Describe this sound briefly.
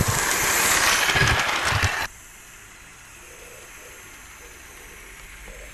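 A Gauge 1 live-steam model of a GWR 14xx tank locomotive running with its train.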